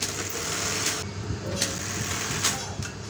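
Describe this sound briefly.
Industrial buttonhole sewing machine stitching buttonholes in a shirt placket: rapid needle clatter over the steady hum of its motor, breaking off briefly several times.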